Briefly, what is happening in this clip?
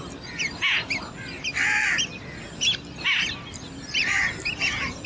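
Birds calling: many short chirps and harsher calls, repeated irregularly, some in quick runs of several notes.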